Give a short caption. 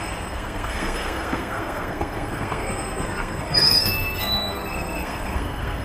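Railroad tie train's gondola cars rolling past with a steady rumble, their wheels squealing thinly and high on and off.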